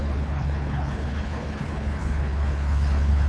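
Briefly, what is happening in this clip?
Street traffic, with a large vehicle's engine running steadily close by as a deep, unbroken hum.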